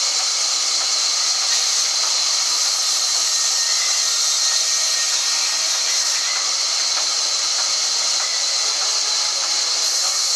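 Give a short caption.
Sawmill saw ripping a crooked log lengthwise, a loud, steady high-pitched hiss of the blade cutting through the wood.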